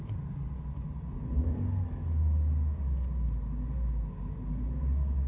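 Toyota Avanza engine starting and running, heard from inside the cabin. Its low, steady hum grows louder about one and a half seconds in and then holds even. The immobilizer is off, so the newly registered key is accepted.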